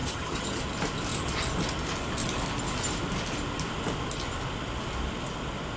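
A small dog's collar tags jingling in a quick, uneven run of light clinks that stops about four and a half seconds in.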